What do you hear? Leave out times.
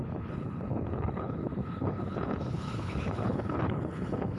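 Wind buffeting the microphone over the steady running noise of a vehicle moving along a road, a loud, even rumble.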